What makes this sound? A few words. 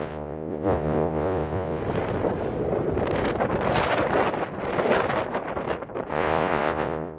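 wind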